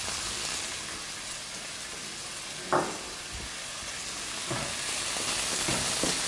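Rice and onions sizzling in oil in a granite-coated pan. A wooden spoon starts stirring and scraping the pan about four and a half seconds in. There is a single knock about two and a half seconds in.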